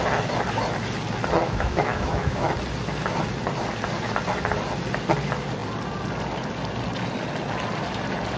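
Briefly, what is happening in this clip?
Sauce sizzling and bubbling in a non-stick kadai.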